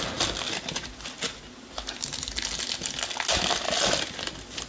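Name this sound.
card pack wrapper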